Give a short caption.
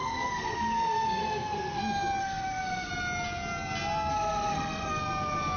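Fire-truck sirens, several overlapping. Each is wound up again and again in quick rises and falls away slowly in long downward glides, over the low rumble of the trucks' engines.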